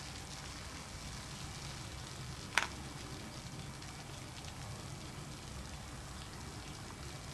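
Bath ball fizzing faintly in a basin of water: a soft, steady crackling hiss from the foam. A single brief click about two and a half seconds in.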